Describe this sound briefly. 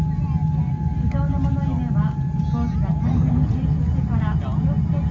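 Steady low rumble of cabin noise inside a Boeing 787-10 airliner taxiing after landing, with passengers talking in the background.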